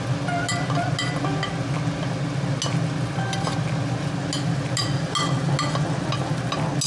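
A metal spoon clinking and scraping against a plastic plate as garam masala is tipped into a pot of curry, as a dozen or so sharp clicks, more of them in the second half, over a steady low hum.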